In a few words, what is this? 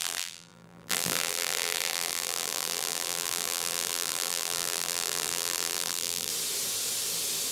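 compressed air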